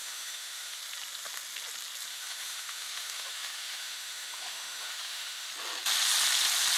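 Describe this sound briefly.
Seasoned catfish fillets frying in oil and melting butter in a cast-iron skillet over a campfire.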